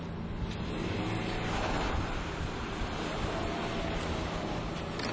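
A 4x4's engine running steadily, with wind rushing on the microphone that swells about two seconds in. A couple of sharp clicks come near the end.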